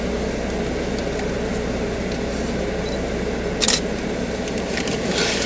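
Steady low hum of a car's engine and cabin from inside the vehicle, with a couple of faint clicks about three and a half and five seconds in.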